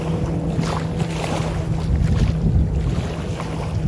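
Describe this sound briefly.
Wind buffeting the microphone in loud, uneven gusts.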